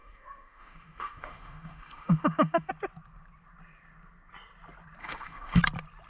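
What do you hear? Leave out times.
Water sloshing and gurgling around a swimmer at the river surface.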